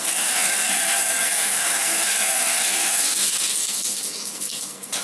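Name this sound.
water tap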